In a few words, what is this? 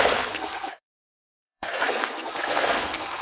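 water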